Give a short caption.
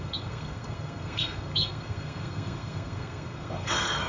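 A hatching chick peeping faintly inside the incubator: two soft short peeps.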